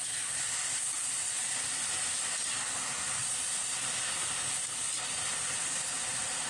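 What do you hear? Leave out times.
Raw chicken pieces sizzling in hot oil in a large metal wok as they are stirred, the metal spatula scraping and ticking against the pan. The chicken is being seared on top of browned garlic, onion and ginger.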